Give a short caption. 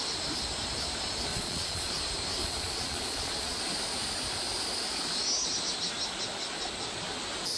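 Steady riverside ambience.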